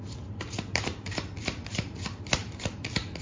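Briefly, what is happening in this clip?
A deck of tarot cards shuffled by hand: a quiet start.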